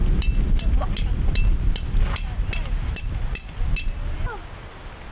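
Hammer driving a metal tent stake into gravelly ground: about ten evenly paced, ringing strikes, roughly two and a half a second, stopping about three and a half seconds in, over a steady low rumble.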